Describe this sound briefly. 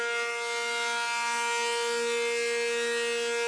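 American Signal T-135AC rotating outdoor warning siren sounding for a test.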